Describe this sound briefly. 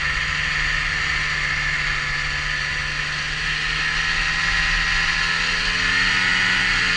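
Snowmobile running steadily along a groomed trail, its engine note and a high whine holding even, heard from the handlebars.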